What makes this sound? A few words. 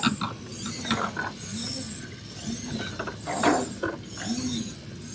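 toy motor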